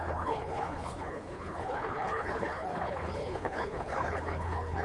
Hand held Zoom H4n recorded in public car park with school party passing through.
Very minimal editing to remove a couple of clicks, normalised to -3Db.